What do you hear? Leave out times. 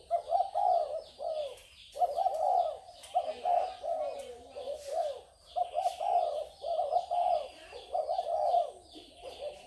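Spotted doves cooing over and over, one phrase right after another with hardly a pause.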